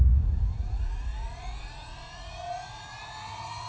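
A deep boom that fades away over the first two seconds, under several high tones that glide slowly upward and level off, like a siren winding up.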